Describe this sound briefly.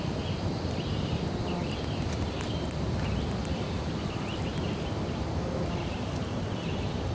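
Small twig fire burning quietly with sparse faint crackles, over a background of faint repeated chirping.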